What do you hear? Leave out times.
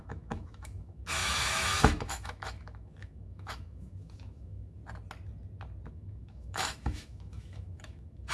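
Black+Decker LightDriver 4V cordless screwdriver driving screws into a blind mounting bracket, its motor running in four runs of a steady whine.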